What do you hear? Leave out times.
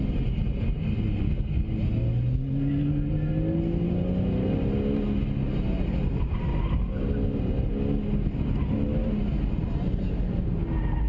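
2006 Porsche Cayman S's mid-mounted flat-six engine, heard from inside the cabin, repeatedly climbing in pitch under hard acceleration and falling back as the car works through an autocross course.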